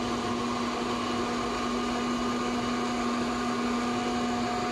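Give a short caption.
Osterizer blender running, its motor humming steadily as it blends a watery mix of chopped vegetables.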